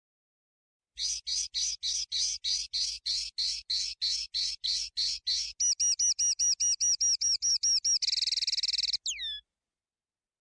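Common linnet singing one phrase, starting about a second in: about fourteen buzzy repeated notes at about three a second, then a run of quicker, clearer notes, a fast trill, and a final falling whistle.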